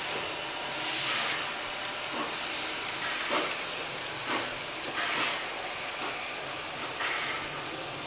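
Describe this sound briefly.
Victorian Railways R-class 4-6-4 steam locomotive R766 moving slowly.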